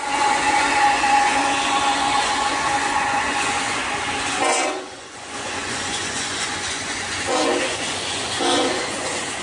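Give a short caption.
A train drawing closer, its rumble and rattle growing louder. Over it, the horn sounds a series of blasts with several notes each.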